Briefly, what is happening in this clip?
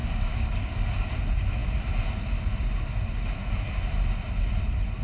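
Vehicle driving along beach sand: a steady low rumble of engine and tyres, mixed with wind noise on the microphone.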